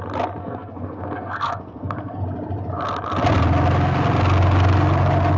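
Quad bike engine running at idle, then revving up as the bike pulls away about three and a half seconds in, joined by a rush of wind and tyre noise.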